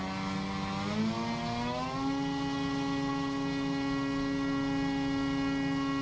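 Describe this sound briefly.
Small brushless outrunner RC motor spinning an 11-by-8.5-inch propeller.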